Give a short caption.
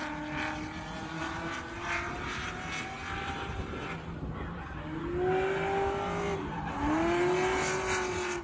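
Drift car's V8 engine revving up and down through a drift run.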